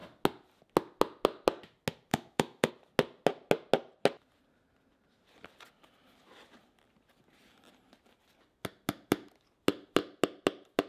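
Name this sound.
hammer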